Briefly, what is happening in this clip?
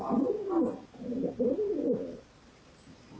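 Pigeon cooing: a long run of low, rising-and-falling coos.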